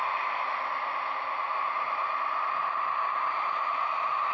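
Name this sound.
model locomotive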